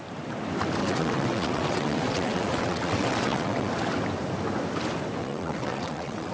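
Sea surf: waves washing onto a sandy beach, a steady rush of water that builds over the first second, with some wind.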